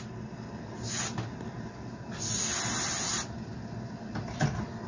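Iwata HP Eclipse airbrush spraying paint onto a fishing lure in short bursts of hiss: one cutting off at the start, a brief puff about a second in, and a longer spray of about a second midway.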